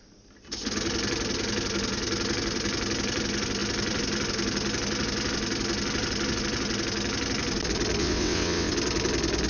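LEGO pneumatic engine with a single pneumatic cylinder starting about half a second in when its valve is opened, then running fast and steady with a rapid, even clatter.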